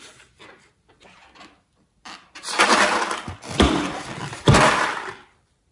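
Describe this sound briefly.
Intermittent crackly, rustling handling noises from slime and rubber balloons being worked by hand, in short spells with quiet gaps between. The loudest spell.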